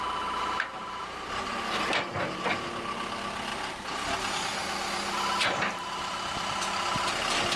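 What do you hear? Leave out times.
John Deere 160D LC excavator's diesel engine running steadily while the boom and bucket are worked.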